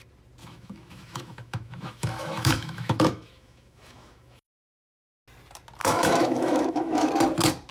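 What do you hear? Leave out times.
Plastic airsoft pistols being handled: scattered clicks, knocks and scrapes of plastic parts against each other and the desk, heaviest in a few bunches.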